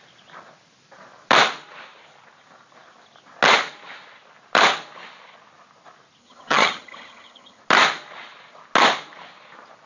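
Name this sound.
rifle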